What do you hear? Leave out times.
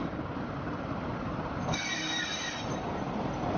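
Coaches rolling out past the platform.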